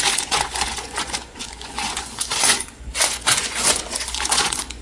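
Clear plastic bag of brass key blanks crinkling as it is handled and opened, with a few light clicks about midway.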